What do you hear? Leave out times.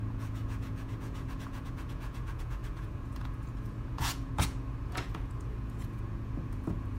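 Eraser rubbing back and forth in quick strokes over pencil lines on a stretched canvas.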